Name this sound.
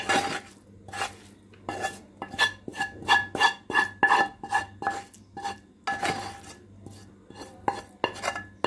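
frying pan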